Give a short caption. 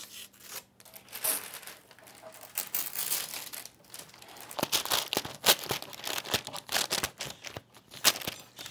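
Green painter's tape being peeled off a table edge, with the brown masking paper it held crinkling and rustling as it is pulled loose, in irregular rips and crackles.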